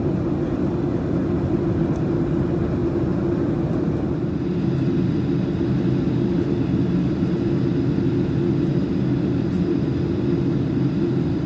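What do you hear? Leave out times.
Steady cabin noise of a Boeing 737-700 in descent: rushing airflow and the hum of its CFM56-7B engines, heard inside the cabin at a window seat over the wing.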